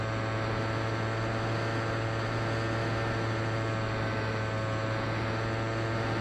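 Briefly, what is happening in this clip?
Steady hum: a low buzz with a stack of evenly spaced overtones and a light hiss, barely changing throughout.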